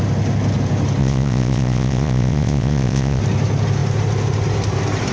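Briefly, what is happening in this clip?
Truck's engine running with a steady low drone under even road noise, heard while driving.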